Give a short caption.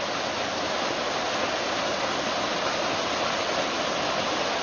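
Steady rush of water pouring from a small waterfall over rocks into a pond, a constant splashing noise.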